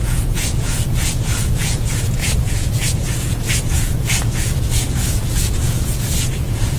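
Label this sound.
hands rubbing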